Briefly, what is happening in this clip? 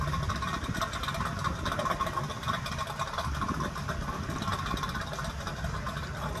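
Outboard boat motors idling with a steady low rumble and hum.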